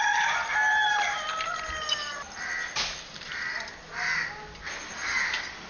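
A rooster crowing once, a long stepped call of about two and a half seconds, followed by shorter bird calls repeating about once a second.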